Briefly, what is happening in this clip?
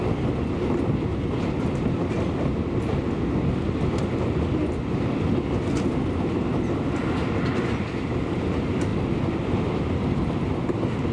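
Electric commuter train running at speed, heard on board. Its wheels on the rails make a steady low rumble, with a few sharp clicks scattered through as the wheels pass over rail joints and track work.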